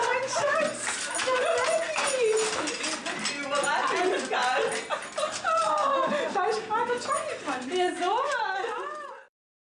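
A dog whining excitedly in long, high, rising and falling cries, mixed with voices and rustling; the sound cuts off abruptly at the end.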